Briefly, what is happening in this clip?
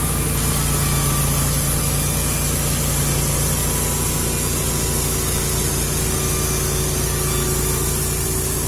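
Norwood LumberPro HD36 band sawmill running as its band blade cuts through a red pine log, a steady engine drone under load.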